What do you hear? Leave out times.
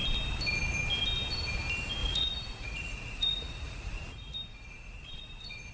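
Wind chimes tinkling.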